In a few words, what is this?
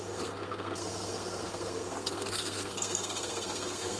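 sanding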